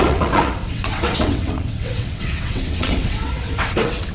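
A perforated steel spoon stirring and scraping through chicken curry in a metal kadai, with sharp clinks of metal on the pan about a second in and again about three seconds in, over a low steady hum.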